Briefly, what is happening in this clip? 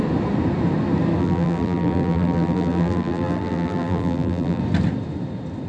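Steady low rumble of an Airbus A320-family airliner's jet engines at takeoff thrust, heard from inside the cabin over the wing as the plane lifts off and climbs. One brief sharp click comes late on.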